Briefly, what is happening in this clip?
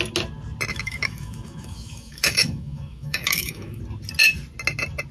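Clear sheet glass snapping and clinking as small pieces are broken and nibbled off a scored circle with glass pliers.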